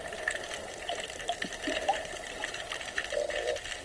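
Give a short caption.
Underwater ambience: a steady, muffled water noise with scattered faint clicks.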